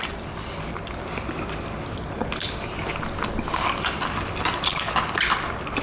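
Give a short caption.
Close-miked chewing and crunching of loaded carne asada fries topped with Hot Cheetos, with scattered small clicks and taps throughout.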